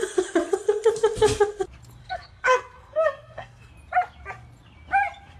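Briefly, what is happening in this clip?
A small dog barking in short, sharp yips, about fifteen at irregular spacing, while it jumps about on a trampoline.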